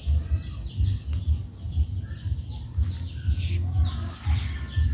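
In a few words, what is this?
bird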